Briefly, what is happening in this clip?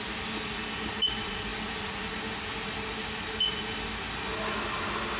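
Steady mechanical hum of a powered machine in a machine shop.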